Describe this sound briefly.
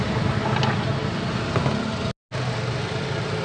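Steady low mechanical rumble, like street traffic or an idling engine.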